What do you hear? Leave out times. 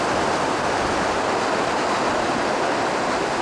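Sea surf washing against a rocky shore, a steady rushing.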